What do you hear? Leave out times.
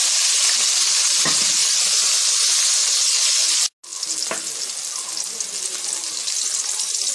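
Tilapia pieces sizzling as they shallow-fry in hot oil in a kadai.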